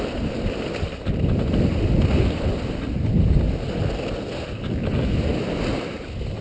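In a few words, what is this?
wind noise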